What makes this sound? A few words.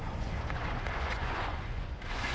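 skiing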